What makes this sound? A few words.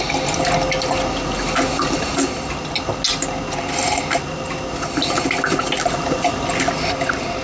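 drinking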